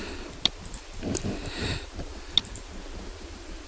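Two sharp computer mouse clicks, about two seconds apart.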